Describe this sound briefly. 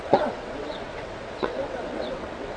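Tennis ball struck during a rally.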